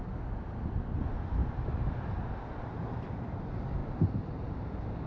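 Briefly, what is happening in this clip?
Steady road-traffic noise: the engine and tyre sound of cars and a box truck driving through an intersection.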